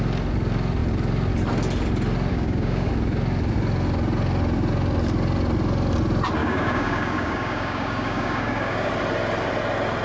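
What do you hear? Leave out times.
Single-cylinder petrol engine of a Stiga Park ride-on mower running.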